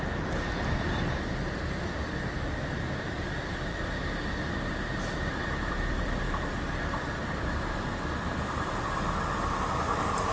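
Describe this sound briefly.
Trams running on the track.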